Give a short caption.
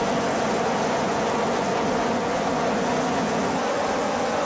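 Loud, steady engine drone with a constant hum and no change in pitch or level.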